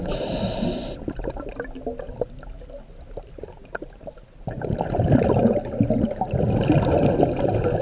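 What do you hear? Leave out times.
Scuba diver's breathing through a regulator, heard underwater.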